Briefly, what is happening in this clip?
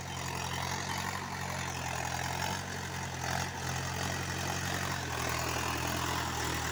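Trakstar tractor's diesel engine running steadily as it drives cage wheels through a flooded paddy field.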